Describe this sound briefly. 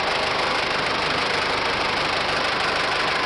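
John Deere 6400 tractor's turbocharged four-cylinder diesel engine running steadily, heard up close at the engine bay.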